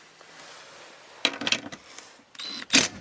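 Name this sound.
impact wrench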